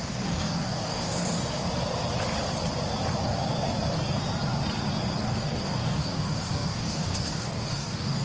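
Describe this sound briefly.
Steady outdoor background noise: a low rumble with a constant high-pitched drone over it, and no distinct events.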